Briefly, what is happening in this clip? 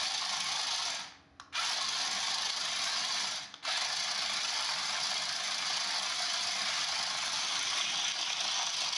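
Toy RC drift off-road truck's small electric drive motors and gears whining loudly as it drives. The whine stops for a moment several times and starts straight back up.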